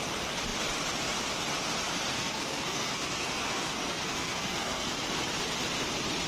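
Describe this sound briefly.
Rushing water of a small stream cascading over rocks, a steady loud rush.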